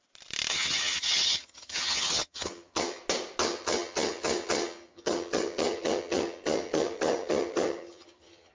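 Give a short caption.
Hammer planishing a riveted sheet-steel helmet shell on a stake. For the first part the blows run together into a dense metallic clatter broken by abrupt gaps.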